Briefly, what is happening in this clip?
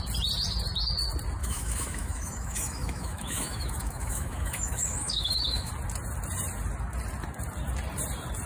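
Wild birds singing in trees.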